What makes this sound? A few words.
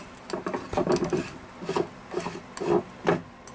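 handling noise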